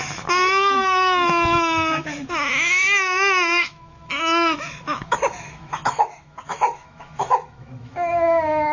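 Nine-month-old baby crying: several long wailing cries, then a stretch of short choppy sobs and gasps about halfway through, and another long wail near the end.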